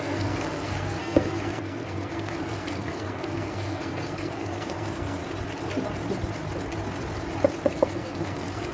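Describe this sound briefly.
Wire whisk beating butter and sugar by hand in a stainless steel bowl, creaming them for a cake batter: a steady wet swishing and squelching.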